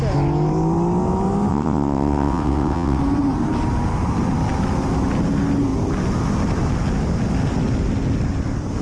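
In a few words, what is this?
motorcycle engine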